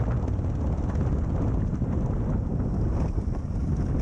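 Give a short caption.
Motorcycle engine running steadily under way.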